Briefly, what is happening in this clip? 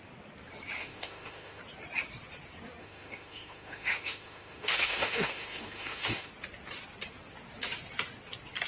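Steady high-pitched buzzing of insects, with a few short clicks and rustles of leaf litter and fishing line being handled.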